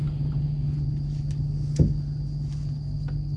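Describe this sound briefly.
Plastic Rubik's cube being twisted.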